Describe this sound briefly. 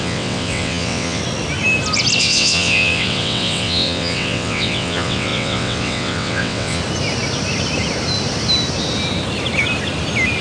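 Outdoor countryside ambience: a steady background hiss with small birds singing and chirping throughout.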